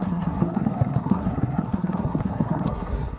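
Yamaha RX100's 98 cc two-stroke single-cylinder engine running at low revs with a fast, even beat, then cutting out just before the end.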